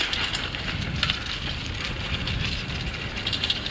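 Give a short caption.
Mongoose Ardor x1 mountain bike riding over a dirt trail: a steady rumble of tyres on dirt and air on the microphone, with rattling clicks from the bike and the leaves and twigs under the wheels.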